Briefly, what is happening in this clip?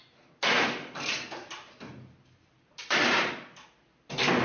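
Demolition of a wooden ceiling.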